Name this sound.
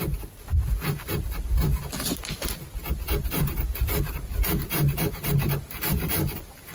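wood rasping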